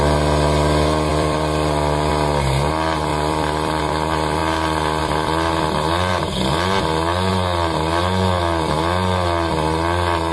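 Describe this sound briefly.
Car engine revving, its pitch swinging up and down again and again.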